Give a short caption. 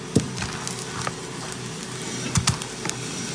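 A few light knocks and clicks over a steady low room hum.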